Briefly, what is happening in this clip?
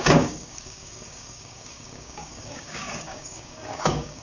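Harcha semolina flatbreads frying on a hot griddle pan, sizzling faintly throughout.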